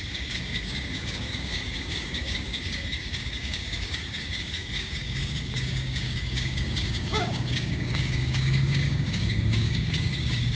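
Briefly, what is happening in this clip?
Steady, rapidly pulsing chirring of insects.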